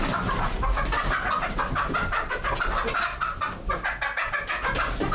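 Hens clucking without a break, a rapid run of short calls from several birds, as they are cornered and grabbed by hand.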